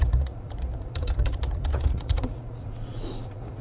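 Typing on a computer keyboard: a fast run of keystrokes for about the first two and a half seconds, then stopping.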